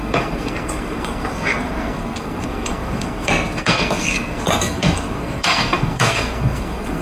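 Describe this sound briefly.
Metal fork and spoon clinking and scraping against a plate while scooping up rice.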